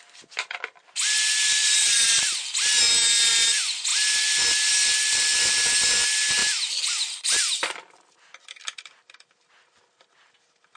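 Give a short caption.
Small cordless angle grinder run against a painted metal panel in four bursts.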